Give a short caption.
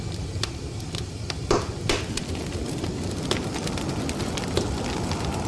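Crackling fire: a steady hiss with irregular sharp pops and snaps, some in quick little clusters.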